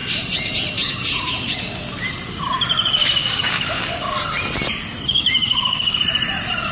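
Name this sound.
birds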